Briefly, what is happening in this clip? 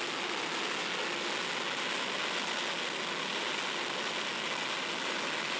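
GE J79 turbojet engine running steadily at about idle, heard from far off: an even, continuous rushing jet noise that neither rises nor falls.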